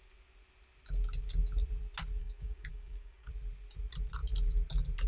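Typing on a computer keyboard: a run of quick, irregular key clicks that starts about half a second in.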